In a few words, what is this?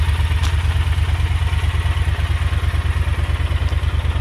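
motorcycle engine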